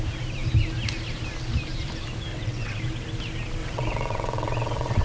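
A dawn chorus of songbirds chirping, with a wild turkey gobbling once, a rapid rattling call about a second long, a little after halfway through. A few low thuds sound underneath.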